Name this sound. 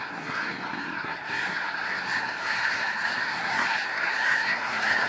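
snow goose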